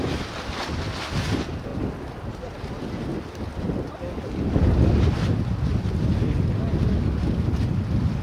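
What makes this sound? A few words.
wind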